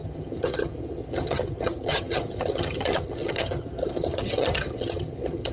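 Objects being handled and rummaged through: an irregular run of small clicks, clinks and rustles, with one sharper knock about five seconds in.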